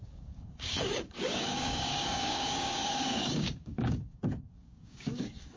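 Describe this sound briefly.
Cordless drill running at a kayak rod holder mount: a short rev.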